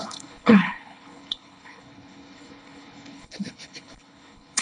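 A newborn kitten being handled gives one short, sharp spit near the end. About a second in there is a brief louder sound that falls in pitch, and a faint steady hum runs underneath.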